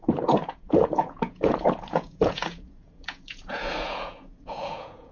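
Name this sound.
swallowing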